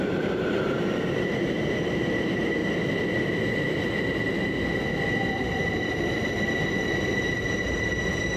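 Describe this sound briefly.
Bucharest Metro Bombardier train at an underground platform: a loud, steady rail and machinery noise.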